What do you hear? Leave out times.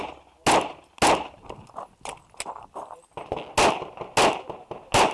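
Glock 34 9mm pistol firing rapidly.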